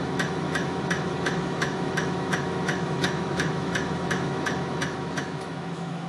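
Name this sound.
laser welder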